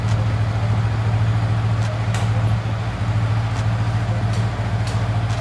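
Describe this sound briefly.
Yamaha R15 V3's 155 cc single-cylinder four-stroke engine idling steadily, with a few faint ticks over the steady hum.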